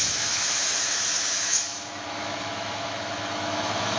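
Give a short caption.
Compressed-air spray gun hissing steadily as it sprays lacquer sealer onto a wooden door, with a steady machine hum underneath.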